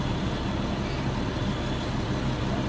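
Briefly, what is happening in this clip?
Engine of an armoured military vehicle idling, a steady low hum with no change.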